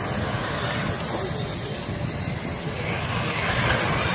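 Radio-controlled 410 sprint cars racing around a dirt oval, their motors giving a high-pitched whine that rises and falls as they pass, over a steady rush of noise.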